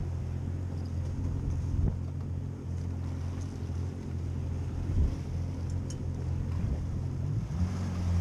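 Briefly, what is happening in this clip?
A boat's outboard motor running at low speed with a steady hum.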